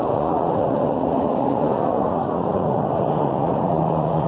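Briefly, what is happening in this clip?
A vehicle engine running steadily under a constant rushing noise.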